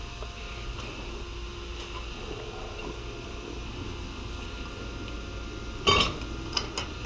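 Threaded steel pipe fittings clinking and knocking as they are handled and turned together by hand, with a sharp metallic clank about five and a half seconds in and two lighter clicks just after. A steady low machinery hum runs underneath.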